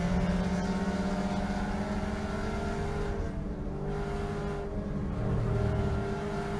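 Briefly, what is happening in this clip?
Toyota GT86 cup car's 2.0-litre flat-four boxer engine, heard from inside the cockpit, running hard at high revs.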